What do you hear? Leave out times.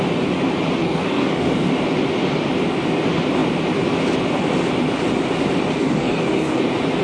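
Steady cabin noise of a jet airliner climbing after take-off: an even roar of the engines and rushing air, heard from inside the cabin.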